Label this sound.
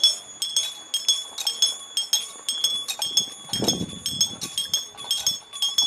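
bell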